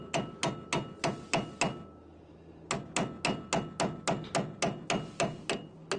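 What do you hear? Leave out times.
A hammer taps quickly on a screwdriver set against the metal dust cap of a GMC Sonoma's front wheel hub, to pop the cap off.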